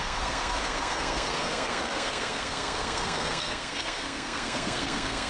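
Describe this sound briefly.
Center-console boat with twin outboard engines running fast through choppy inlet water: a steady rush of spray and breaking waves over a low engine drone.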